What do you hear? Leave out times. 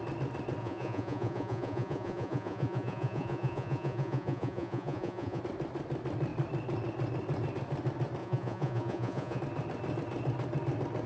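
CNY E960 embroidery machine stitching a design: a steady, rapid needle clatter over the running motor.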